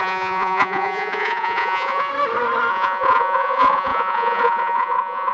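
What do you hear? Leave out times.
2013 Formula One car's 2.4-litre V8 engine, a Mercedes-powered Force India, going through a corner at high revs.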